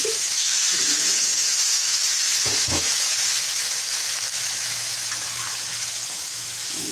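Vegetables stir-frying in a hot wok, sizzling loudly just after a splash of water is added, the sizzle slowly easing off. One knock sounds about three seconds in.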